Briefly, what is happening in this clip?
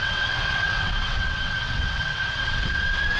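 Boeing 767 jet engines spooling up to takeoff thrust.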